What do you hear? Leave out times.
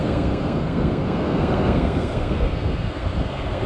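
Sea surf surging and breaking against a rocky shore ledge, a loud, continuous wash that swells and eases, with wind rumbling on the microphone.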